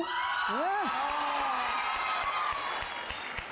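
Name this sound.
crowd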